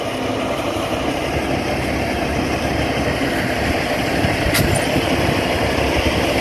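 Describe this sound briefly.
A heavy diesel engine idling steadily with a low, even rumble.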